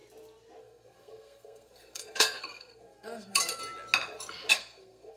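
Dishes and cutlery clinking against each other as they are loaded into a dishwasher: a quiet start, then several sharp clinks in the second half, one ringing briefly.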